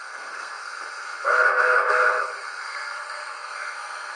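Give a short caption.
Soundtraxx Tsunami2 sound decoder in an HO scale brass steam locomotive playing a steam whistle.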